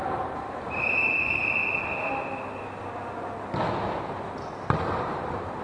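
Referee's whistle blown once for about a second, signalling the serve, followed by two sharp hits of a volleyball in a large echoing sports hall.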